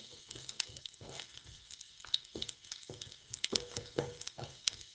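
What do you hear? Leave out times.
Sliced garlic sizzling in a little oil on a hot non-stick hot plate: a steady light hiss, broken by frequent short clicks and scrapes of two spatulas pushing and turning the slices.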